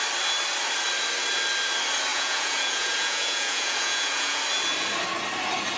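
Handheld belt sander running and sanding the face of an oak cutting board: a steady rushing noise with a faint high whine. About five seconds in the sound fills out lower as the sanding bites harder.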